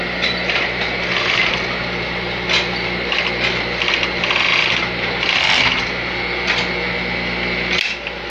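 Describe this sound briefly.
Industrial overlock sewing machine running, a steady motor hum with stretches of rapid stitching as the fabric, bias binding and cord are fed through a binding folder.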